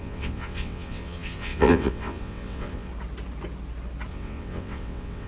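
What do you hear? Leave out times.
Chef's knife cutting a tomato on a wooden cutting board.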